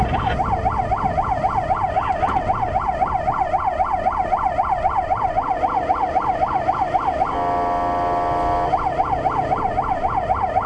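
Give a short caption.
Fire truck siren sounding a fast rising-and-falling warble over the truck's engine and road noise.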